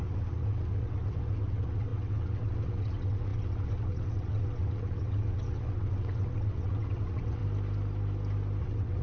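Water pouring steadily from a plastic jug into a pond pump's pipework, filling it to prime the pump, over a steady low electrical hum.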